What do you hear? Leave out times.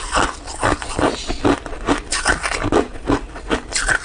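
Clear ice cubes being bitten and chewed, a fast, continuous run of sharp cracks and crunches.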